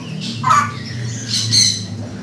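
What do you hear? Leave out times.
Caged songbirds, among them straw-headed bulbuls (cucak rawa), calling and singing in loud whistled glides and chirps.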